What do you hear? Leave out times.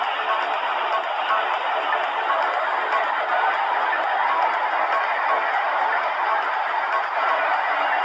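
Rough sea surf breaking and washing up a sandy beach: a loud, steady rushing noise.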